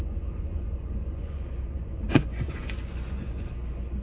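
A steady low rumble, with one sharp click a little past halfway and a fainter click just after it as a suction-cup phone mount is set against a car dashboard.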